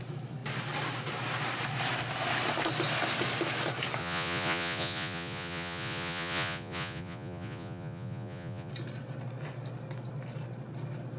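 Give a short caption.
Restaurant kitchen work sounds.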